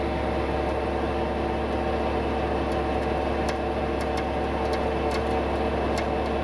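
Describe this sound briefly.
Steady drone of a tow truck's engine and hydraulic winch running through a winch pull, an even, unbroken hum with several steady tones. Faint scattered ticks sit on top.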